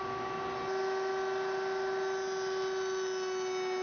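Router mounted in a router table running at full speed, a steady high whine, as a cherry frame piece is fed along the fence to cut a stop rabbet. The tone shifts slightly about a second in.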